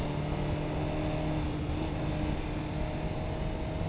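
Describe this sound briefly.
Honda CBR600 inline-four engine under way.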